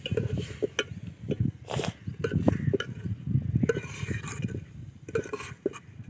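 Metal spoon stirring and scraping dal around a steel cooking pot, with many irregular clinks and knocks of the spoon against the pot. The soaked lentils are being fried dry in ghee and masala, with no water added.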